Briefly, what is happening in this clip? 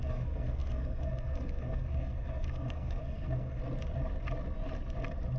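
Mountain bike ridden at race pace over rough ground: a steady rumble of wind and tyre noise on the camera's microphone, with frequent sharp rattling clicks from the bike.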